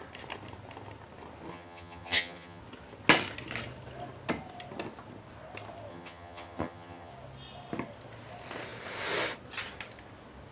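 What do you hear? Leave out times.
Scattered small clicks and taps of a screwdriver working the screw terminals of a car audio amplifier while wires are fitted.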